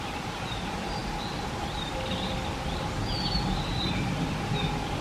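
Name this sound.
bird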